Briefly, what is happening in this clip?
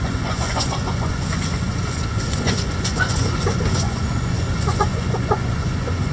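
Backyard hens clucking softly now and then while foraging.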